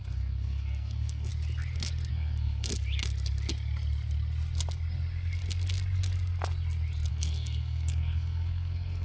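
A steady low rumble with scattered light rustles and clicks of a nylon fishing net being handled and picked through by hand.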